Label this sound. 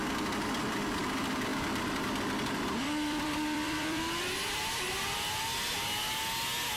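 motorcycle engine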